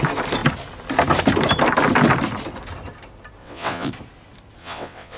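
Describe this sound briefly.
Objects being handled on a small table: a few separate knocks and clicks.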